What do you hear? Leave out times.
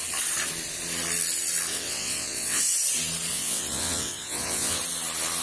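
Pressure washer running: a steady motor hum under the hiss of the water jet spraying against the car's wheel and side panel.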